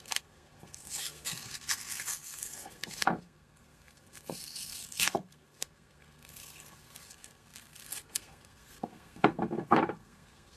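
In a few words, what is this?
tape peeling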